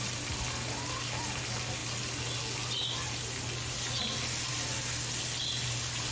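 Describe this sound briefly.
Beef short ribs sizzling in hot olive oil in a cast iron Dutch oven as they brown: a steady sizzle with brief high chirps now and then.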